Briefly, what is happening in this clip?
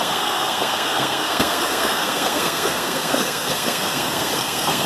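Tall waterfall.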